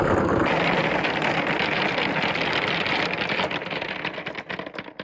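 Many balls rolling together down a wooden chute and tumbling into a plastic tub, a dense continuous rattle. It thins out to a few separate knocks near the end as the last balls arrive.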